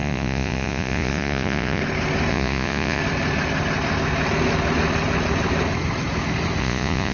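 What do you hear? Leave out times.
School bus engine running steadily as the bus pulls up to the curb and stops.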